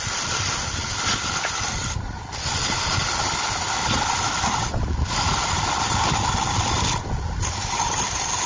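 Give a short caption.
Wood lathe running while a tool or abrasive hisses against the spinning wood.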